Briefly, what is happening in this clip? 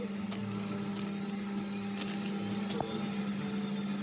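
Steady hum of a small electric motor or fan.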